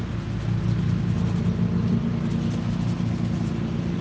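An engine running steadily, a low drone with a few even tones that holds without change.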